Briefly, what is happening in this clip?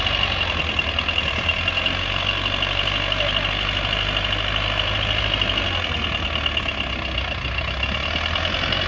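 Two diesel tractors, a Farmtrac 6055 and a Digitrac, running hard under full load as they pull against each other in a chained tug-of-war.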